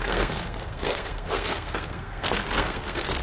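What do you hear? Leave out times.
Thin plastic bag crinkling and rustling as it is pulled off and handled, with irregular crackles throughout.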